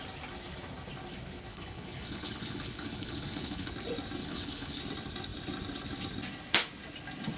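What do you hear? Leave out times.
Food cooking in a metal pot over a wood fire with a steady sizzle, stirred with chopsticks, with scattered sharp clinks and knocks of utensils and lids against the pots.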